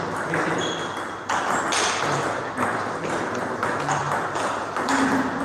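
Table tennis ball clicks: a few sharp knocks of the celluloid ball on the table and bats, one at the start, two close together about one and a half seconds in, and another near the end as a rally gets going.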